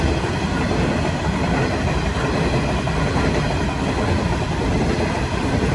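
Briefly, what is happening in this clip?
Coal train of loaded-type hopper wagons rolling past: a steady, continuous rumble of steel wheels on the rails.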